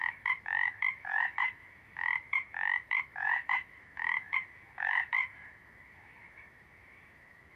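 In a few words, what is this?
frog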